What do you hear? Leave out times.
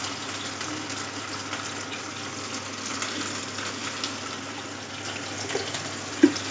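Semolina-coated fish sizzling steadily as they shallow-fry in oil in a pan, over a steady low hum. A few sharp knocks cut in.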